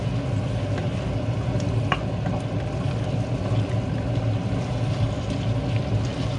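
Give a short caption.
Pork belly sizzling with shrimp paste in a frying pan while a wooden spatula stirs and scrapes it, with scattered light clicks of the spatula against the pan, over a steady low hum.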